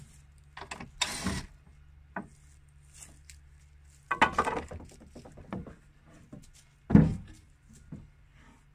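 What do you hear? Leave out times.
Plywood sheets being worked with a cordless impact driver on a wooden deck: a few short bursts from the driver.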